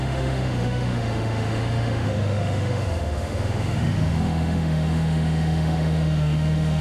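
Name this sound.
UTV engine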